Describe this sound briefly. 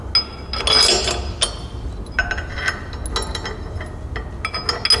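Metal suspension parts and hardware clinking and rattling while they are handled and fitted, with some ringing metallic clicks. The sounds come in several short bursts with pauses between them.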